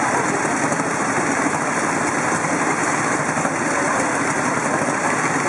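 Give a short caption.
Several vintage motorcycle engines idling together, a steady, loud mix of exhaust beats with no revving.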